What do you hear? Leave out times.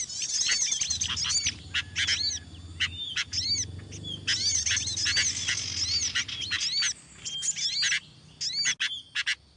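Bird-lure recording of a busy chorus of small birds mixed with sooty-headed bulbuls, all chirping and twittering rapidly and excitedly over one another.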